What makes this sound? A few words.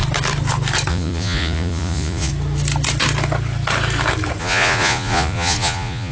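tap water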